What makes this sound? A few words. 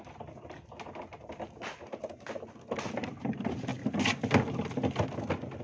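dog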